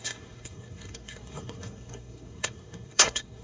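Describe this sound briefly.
Scattered small metal clicks and taps of a bolt and washer being fitted by hand into a 2000 Suzuki Hayabusa's top radiator mounting bracket.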